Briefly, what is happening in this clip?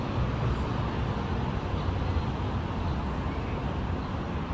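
Steady city road traffic noise with a constant low hum.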